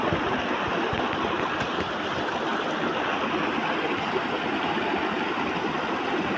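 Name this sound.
stream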